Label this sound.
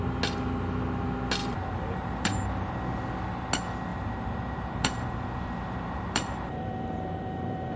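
sledgehammer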